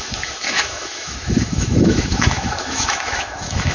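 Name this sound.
footsteps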